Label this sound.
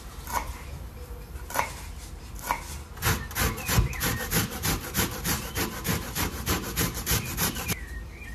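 knife chopping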